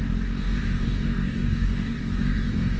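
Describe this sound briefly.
Sport motorcycle engine idling steadily.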